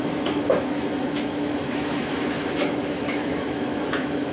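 Scattered light clicks and taps of a pin marking mounting-hole positions through the back of a plastic instrument enclosure, with one sharper tap about three-quarters of a second in, over a steady low hum.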